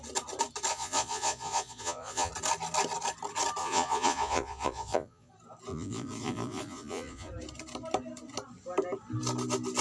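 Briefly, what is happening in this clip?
A hand tool scraping back and forth on wood in rapid strokes as the top of a homemade wooden stool is smoothed, stopping briefly a few times.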